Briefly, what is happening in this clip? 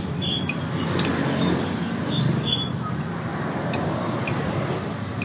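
Scattered light metallic clicks and clinks as the shoes, pins and washer of a scooter's centrifugal clutch are handled and fitted onto the clutch carrier plate, over a steady background hum.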